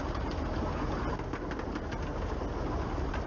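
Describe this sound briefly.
The Bug, a small 15-inch-gauge Krauss 0-4-0 steam locomotive, heard from right on the engine while running at speed.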